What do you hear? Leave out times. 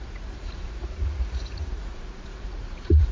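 Kayak paddling heard from the boat.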